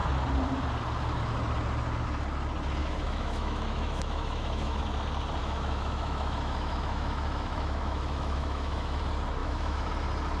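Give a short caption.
Heavy truck's diesel engine running steadily at low revs.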